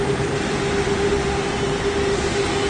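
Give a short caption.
Inside a Brookville Liberty streetcar: a steady electrical hum from the car's equipment over a low running rumble.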